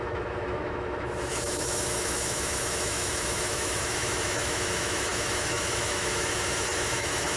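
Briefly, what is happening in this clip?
Metal lathe running steadily with its spindle turning.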